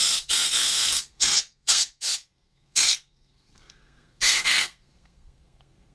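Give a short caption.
Compressed-air blow gun giving about eighteen irregular blasts of air into a lawnmower carburettor's jets and passages to blow out dirt and stale-fuel residue.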